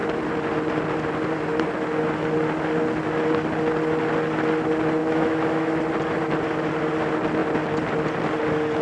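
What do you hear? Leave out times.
Motorcycle engine heard from on board, cruising at a steady speed with an even droning note that barely changes pitch, over a constant rush of wind noise.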